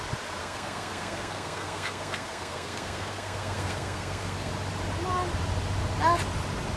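A low, steady rumble that slowly grows louder, with a few faint short squeaks or calls about four and a half and five and a half seconds in.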